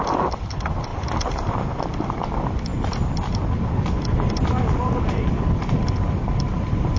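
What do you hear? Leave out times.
Mountain bike riding over a rough dirt trail: steady rumble of wind on the microphone and tyres on the ground, with bursts of rattling and knocks over bumps.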